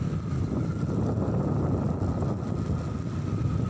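Two-wheeler engine running while riding, with a steady rush of wind on the microphone and a faint steady whine.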